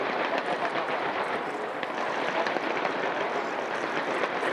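Skyscraper fireworks display going off continuously: a dense, steady wash of crackling and many small overlapping pops and bangs, with no single burst standing out.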